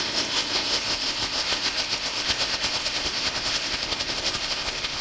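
The two tiny solid-fuel jet motors on a model helicopter's rotor running as it lifts off: a fast, rattling buzz of even pulses that grows a little louder.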